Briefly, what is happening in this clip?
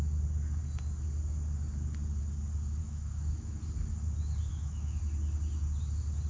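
Steady high insect chorus over a constant low rumble, with a few faint ticks.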